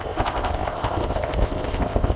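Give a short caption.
Motorcycle engine running on the move, a steady low rumble, with wind buffeting the microphone.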